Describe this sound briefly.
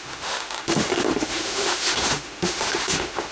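Foil wrappers of Bowman Chrome trading-card packs being torn open and crinkled by hand.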